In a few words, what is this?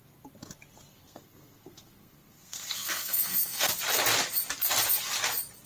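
fabric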